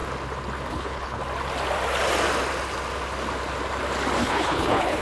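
Water rushing in waves, a steady wash that swells and ebbs twice, with a faint steady low hum underneath.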